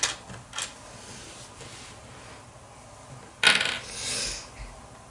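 Small plastic K'nex pieces clicking and clattering on a wooden floor: two light clicks, then a sharper clack with a brief rattle around the middle, and one more click near the end.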